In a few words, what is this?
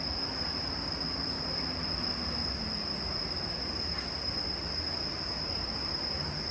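insect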